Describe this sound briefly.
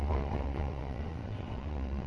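E231-series electric commuter train heard from inside the driver's cab, wheels clattering over points and rail joints.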